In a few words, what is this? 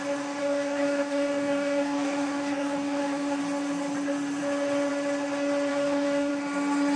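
CNC router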